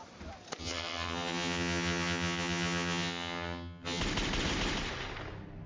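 A few separate gunshots, then a dense stream of rapid automatic-style gunfire from about one and a half seconds in. It cuts off for a moment past the middle, resumes, and fades out near the end.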